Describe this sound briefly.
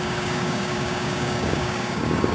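Kanazawa evaporative air cooler's fan running with a steady hum.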